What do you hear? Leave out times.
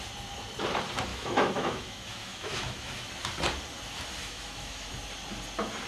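Irregular knocks and short scraping sounds of yufka dough being cut and handled on a work bench, over a steady background hum.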